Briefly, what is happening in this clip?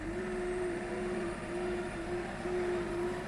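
Komatsu WA40 mini wheel loader's diesel engine running hard with a steady whine while the loader works snow with its bucket.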